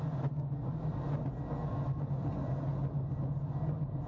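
Tram in motion, heard from inside the passenger car: a steady low rumble of wheels on rails and running gear, with a couple of faint knocks.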